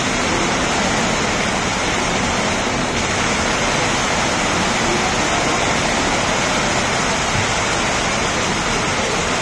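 Computer-controlled synchronized waterfall, its water curtain falling steadily into the basin: an even, unbroken splashing hiss.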